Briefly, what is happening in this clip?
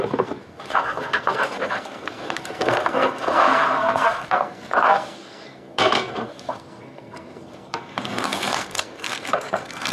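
Hands opening a trading-card box and the tin packed inside it: many taps and clicks, with longer stretches of scraping and rustling as cardboard and metal are slid and pulled apart.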